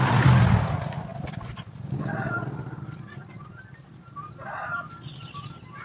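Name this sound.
chicken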